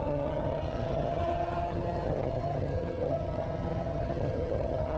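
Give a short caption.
2019 Yamaha R6's inline-four through an Austin Racing exhaust.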